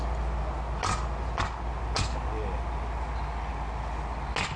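A Cyclone 2.5 kg splitting maul striking firewood rounds. There is a sharp hard strike about a second in, two lighter wooden knocks over the next second, and another hard strike near the end.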